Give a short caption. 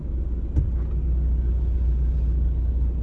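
Mitsubishi Pajero's diesel engine idling steadily, a low rumble heard from inside the cabin.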